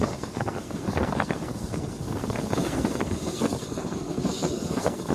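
Steam-hauled passenger train running along the track, heard from an open carriage window: a steady rumble with irregular clatter from the wheels, and wind buffeting the microphone.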